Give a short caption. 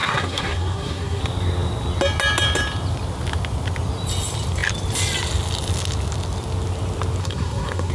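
Alcohol stove burning with a steady low rumble under a small carbon steel pan, with sharp clicks and clinks from eggs and cookware being handled.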